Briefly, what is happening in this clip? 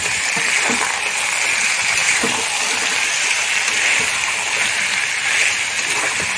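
Marinated mutton pieces in masala and oil sizzling steadily as they fry in a kadhai during the bhuna stage.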